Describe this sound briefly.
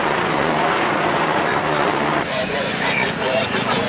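Road traffic and street noise, steady and fairly loud throughout, with indistinct voices mixed in. Its character shifts abruptly a few times.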